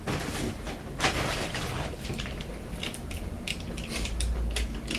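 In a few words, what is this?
chewing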